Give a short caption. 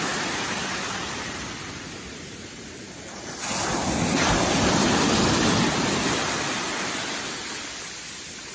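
Small waves breaking and washing up a sandy beach close to the microphone.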